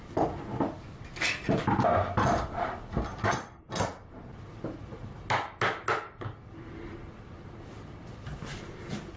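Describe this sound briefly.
Clicks and knocks of a metal pocket-hole jig and clamp being handled.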